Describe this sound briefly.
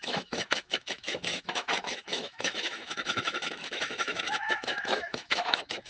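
Metal ladle-spatula scraping and stirring dry grains in a hot wok: quick, repeated scrapes of metal on the pan with the grains rustling, as the grains are dry-roasted until dark for grain coffee.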